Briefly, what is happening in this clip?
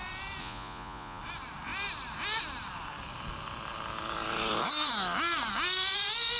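Kyosho GT2 radio-controlled car driven in bursts.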